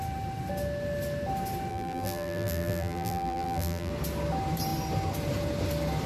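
Level-crossing warning alarm sounding a steady two-tone chime, high and low notes alternating about every three-quarters of a second. Under it is the low rumble of a passing KAI CC 201 diesel-electric locomotive, with clacks from the wheels and track, growing heavier from about halfway. A short, louder sound comes just before the end.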